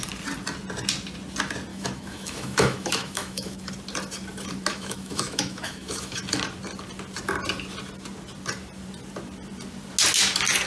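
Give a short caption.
Hand work on loudspeaker wiring: small clicks and wire rustling as connectors are pushed onto the drivers' terminals.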